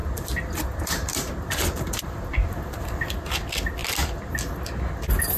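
A pastry brush dabbing and dragging marinade over chunks of pumpkin on a parchment-lined baking tray: faint, irregular light taps and clicks, a few sharper ones about half a second in and around three and a half seconds in.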